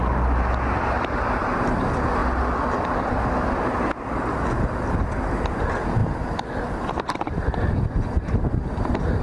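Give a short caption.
Wind buffeting the microphone of a handlebar-mounted action camera on a moving bicycle: a loud, steady rushing noise with heavy low rumbles in gusts.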